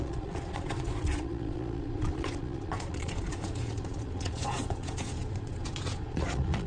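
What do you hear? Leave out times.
Small plastic-bagged lash-extension supplies being unpacked and set down on a table: crinkling of plastic packaging with scattered light clicks and taps.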